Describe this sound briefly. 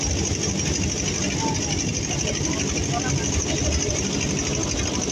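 Engine of a river passenger boat running steadily as the boat moves along, a fast low rumble with a steady hiss above it.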